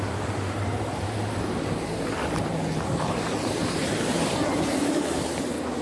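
Muffled rubbing and rustling of clothing against a phone's microphone as the phone is moved, over a steady, dense noise.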